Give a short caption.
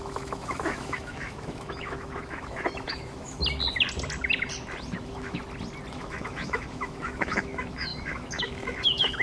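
A flock of ducks calling, with many scattered short quacks and high, brief calls.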